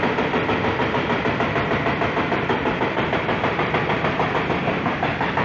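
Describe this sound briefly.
Heavy construction machinery at a demolition site pounding in a fast, even rhythm.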